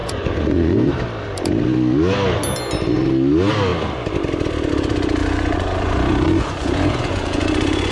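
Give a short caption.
Enduro dirt bike engine revved hard in quick rising and falling bursts under load as a stuck bike is worked free on a steep slope.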